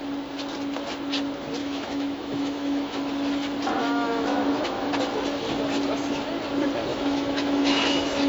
Soundscapes > Urban
Old recording, made probably with phone, during my 2015 January work commute. Part 7: Tricity Train Ride This is the whole ride recording. You can hear the train, commuters chatter and other noises.